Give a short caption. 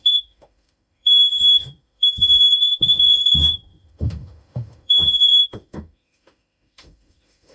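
Smoke alarm sounding a high-pitched beep in irregular bursts, set off by smoke from a freshly lit wood-burning stove.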